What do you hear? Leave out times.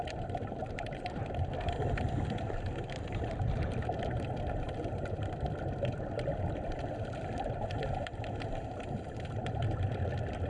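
Muffled underwater ambience heard through a GoPro's waterproof housing: a steady low rumble with many scattered faint clicks and crackles.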